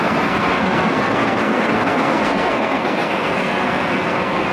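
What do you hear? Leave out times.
Autorack freight cars rolling past on steel rails.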